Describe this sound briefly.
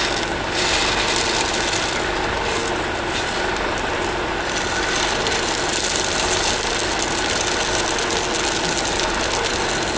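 Single-burner stove on a screw-on gas canister burning under a small pan of takoyaki: a steady hiss, with flurries of sizzling now and then as the balls are turned with chopsticks.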